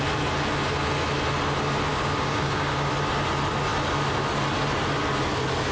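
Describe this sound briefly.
Onboard sound of a 2JZ-powered land-speed streamliner running at over 300 mph: a loud, steady drone of several tones over rushing noise.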